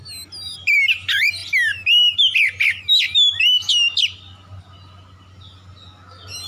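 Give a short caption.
Oriental magpie-robin singing.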